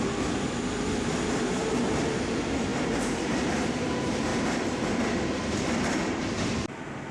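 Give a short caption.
Metro train pulling out of an underground station: the electric traction motors whine, rising steadily in pitch as it speeds up, over the rush of wheels on the rails, and it grows louder as it passes.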